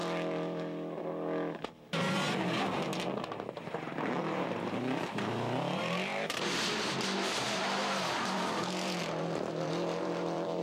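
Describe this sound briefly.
Subaru Impreza rally cars' turbocharged flat-four engines at full throttle as the cars race past, the engine note rising and falling through gear changes and lifts.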